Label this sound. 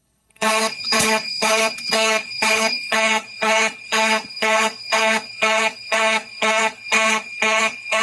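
fire alarm horn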